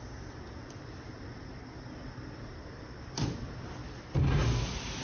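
Rubber liner mat being smoothed and pressed onto the steel floor of a tool chest's top box. It is mostly quiet handling, then a short scrape about three seconds in and a louder rubbing swish about a second later that fades out.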